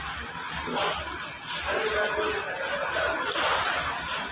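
A gloved hand mashing crumbled fresh paneer against a stainless-steel tray: repeated rubbing and scraping strokes as the paneer is worked smooth for gulab jamun dough.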